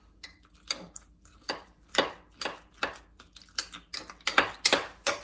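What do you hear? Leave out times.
Kitchen utensils clicking and tapping against dishes.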